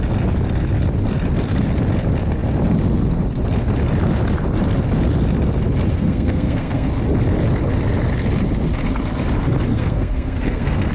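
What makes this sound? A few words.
mountain bike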